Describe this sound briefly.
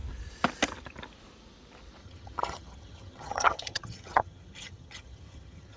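River stones clicking and scraping together on a gravel bank, about seven sharp irregular knocks, some with a brief ring.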